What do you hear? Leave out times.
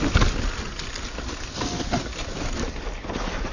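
Mountain bike riding a rough trail: tyres rumbling over rocks and roots, with frequent rattles and knocks from the bike.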